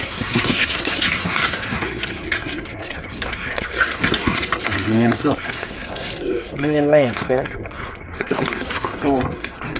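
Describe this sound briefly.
Live crabs, fish and snails in a metal basin, shifting and scrabbling in a run of small wet clicks and crackles, with water trickling off the catch.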